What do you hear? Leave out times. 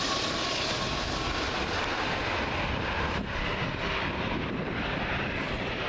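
Boeing 757 airliner's jet engines on landing approach passing close by.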